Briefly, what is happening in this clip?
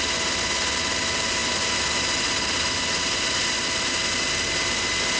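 Steady cabin noise inside a UH-60 Black Hawk helicopter in flight: a deep drone with a high, steady whine of several tones over it.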